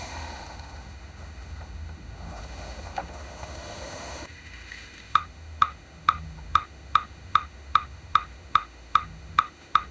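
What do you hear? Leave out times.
Plastic toy trucks rolling across a tile floor, their wheels and gearing whirring in several short separate runs.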